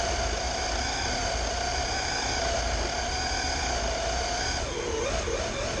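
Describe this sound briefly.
The electric motor of a LiPo-powered RC drag truck whining.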